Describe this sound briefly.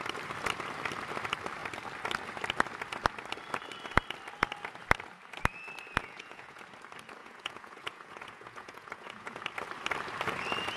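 Audience applauding a curtain call: dense, steady clapping from a full hall, with a few short high calls rising over it now and then.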